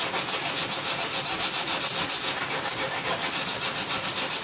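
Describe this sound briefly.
Hand metal file rasping along a multitool's blunt knife blade in quick, even back-and-forth strokes, sharpening the edge.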